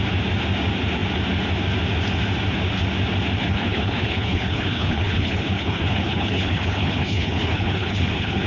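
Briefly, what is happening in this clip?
GE diesel-electric locomotive idling while stopped at a station platform, its engine giving a steady low drone.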